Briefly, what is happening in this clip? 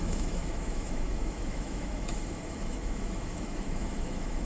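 Car engine and road noise heard from inside the cabin while driving slowly, a steady low rumble.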